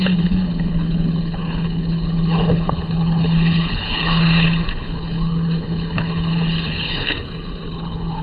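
A steady low hum over faint outdoor background noise, dipping in pitch slightly early on and breaking off briefly a few times.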